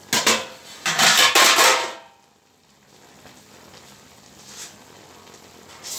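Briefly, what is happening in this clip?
Metal spatula clattering and scraping against an aluminium wok as mixed vegetables are stir-fried, over a low sizzle of frying.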